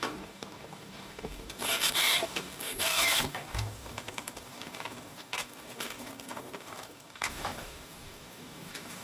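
Homemade wooden corner clamp being worked: its threaded steel rod and wooden blocks make two short scraping bursts about a second apart. Two sharp clicks follow later.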